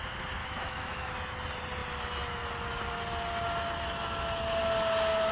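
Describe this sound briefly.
Electric motor and propeller of a 1400 mm Skysurfer foam RC glider in flight.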